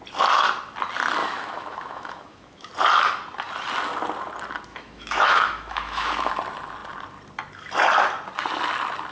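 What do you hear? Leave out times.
Homemade jar-and-balloon pump with a marble valve, worked by hand.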